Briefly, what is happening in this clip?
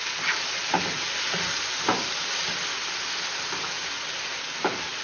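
Onions, ground spices and tomato frying in oil in a nonstick wok: a steady sizzle while the masala is sautéed.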